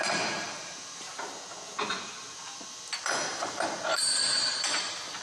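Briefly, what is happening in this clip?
Metal parts of a hammer union grinder's nut fixture (base plate, union wing nut and top plate) clinking and knocking as they are set onto the spindle.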